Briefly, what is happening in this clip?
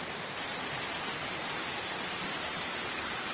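Waterfall cascading over rock ledges into a plunge pool: a steady, unbroken rush of falling water with a bright hiss.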